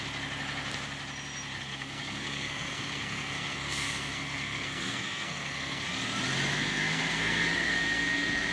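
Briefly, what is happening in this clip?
Diesel engine of a 2007 Sterling L9500 dump truck running with the power take-off engaged to raise the dump bed.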